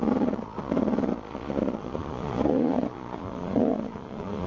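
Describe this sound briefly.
Enduro motorcycle engine heard close up from the bike itself, revving up and down over and over as the rider accelerates, shifts and backs off the throttle. Rattles and knocks from the bike over rough ground come through.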